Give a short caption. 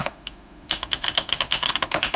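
Mechanical keyboard typing: an AL.BOK with stock SP-Star Nana 65 g linear switches on an aluminium plate, under GMK keycaps, the keys clacking in quick runs broken by several short pauses.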